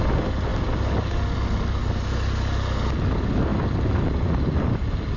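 A vehicle driving, with a steady rumble of engine and road noise. A little over halfway through, the high hiss drops off suddenly.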